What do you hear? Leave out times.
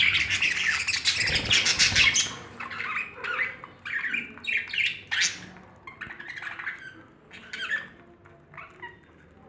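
Several budgerigars chirping and squawking in quick, overlapping calls.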